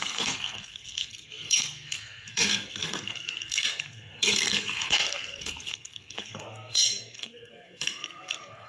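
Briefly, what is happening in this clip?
Metal spoons stirring yogurt-coated chickpea chaat in a glass bowl: irregular sharp clinks of spoon on glass, with wet squelching of the mix between them.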